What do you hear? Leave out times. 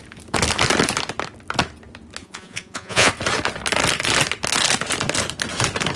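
Plastic packaging of a frozen ramen kit crinkling in repeated bouts as the bag is handled and opened and the frozen noodle block in its plastic film is taken out.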